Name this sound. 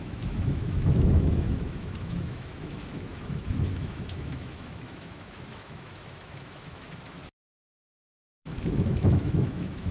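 thunderstorm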